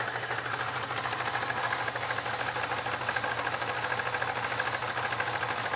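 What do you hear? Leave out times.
Supercharged 3.8-litre V6 of a 1999 Pontiac Grand Prix idling steadily with a misfire, which the owner puts down to a bad ignition coil on cylinders 1 and 4.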